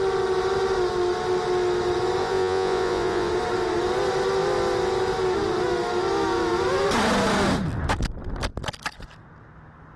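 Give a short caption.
Mini quadcopter's four small brushless motors and 5x3 propellers buzzing in a steady, slightly wavering whine as it flies.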